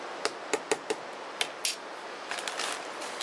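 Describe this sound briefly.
A metal spoon knocking and scraping against a metal canteen cup while stirring stuffing and chicken.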